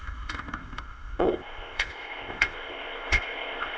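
Hiss of an open fire-radio channel between transmissions, fuller from about one and a half seconds in, with three sharp clicks or knocks in the second half.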